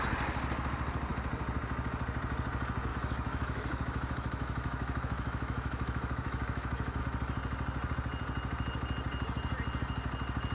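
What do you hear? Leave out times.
Lexmoto ZSX-F 125's single-cylinder four-stroke engine.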